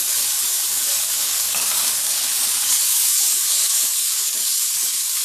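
Chicken and freshly added tomato paste frying in hot oil in a karahi: a steady sizzling hiss.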